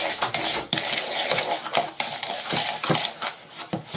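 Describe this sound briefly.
Metal spoon stirring egg yolks and sugar in a mixing bowl by hand, a rapid, irregular run of scrapes and taps against the bowl.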